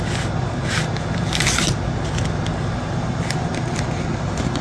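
Baseball trading cards being handled and flipped, card stock sliding against card stock in a few short, soft scratchy rustles and clicks, the loudest about one and a half seconds in, over a steady low hum.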